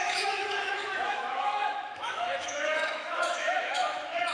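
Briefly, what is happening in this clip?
Basketball bouncing on a hardwood gym floor during a game, with indistinct voices of players and spectators echoing in the large hall.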